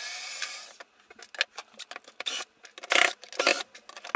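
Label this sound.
cordless drill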